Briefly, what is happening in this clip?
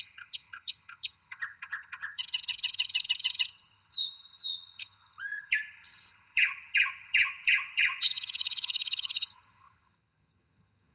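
Songbird chirps, fast trills and short whistles over a completely silent background, with the same phrases coming round several times.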